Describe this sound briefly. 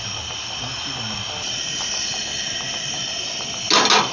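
Leftover bluegill sizzling in a cast-iron skillet.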